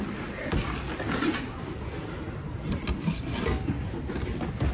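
Objects being rummaged through in a thrift-store bin: scattered knocks and clatter of tins and small items being moved by hand, the sharpest knocks coming a little after the middle and near the end.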